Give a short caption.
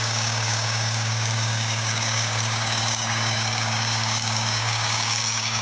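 Vintage Minneapolis-Moline tractor engine running at full throttle under load as it drags a weight-transfer pulling sled, a loud, even drone holding one steady pitch.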